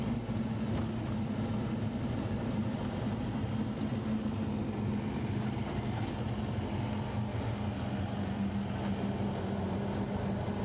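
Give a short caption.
Car engine and road noise heard from inside the cabin while driving, steady throughout.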